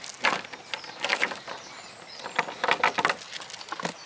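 Metal chain on a wooden gate rattling and clinking as it is handled by hand: a run of jangling for about two seconds, a short pause, then a second shorter burst.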